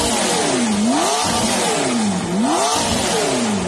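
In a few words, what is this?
car engine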